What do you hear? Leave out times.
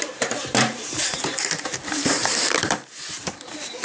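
Plastic wrapping being torn and crumpled off a cardboard laptop box.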